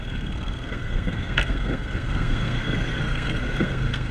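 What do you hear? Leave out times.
ATV engine running steadily under way over rough ground, a low drone with a steady higher whine above it. A few sharp knocks and rattles from bumps.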